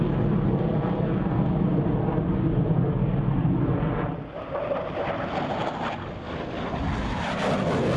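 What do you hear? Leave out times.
Military fighter jets, F-16 and F/A-18 Hornet, making loud low passes.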